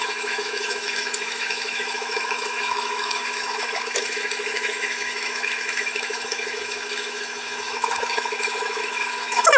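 Wood lathe running steadily with a faint hum while a micromesh sanding pad is held against the spinning pen blank. Just before the end comes a short, loud burst lasting about a third of a second.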